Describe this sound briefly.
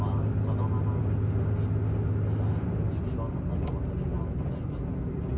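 Running sound heard inside the cabin of a diesel limited express train under way: a steady low engine drone with wheel and rail noise.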